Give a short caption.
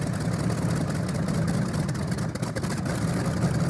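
Radial engine of a pulling tractor being started.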